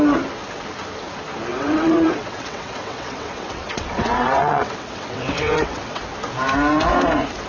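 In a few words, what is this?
cow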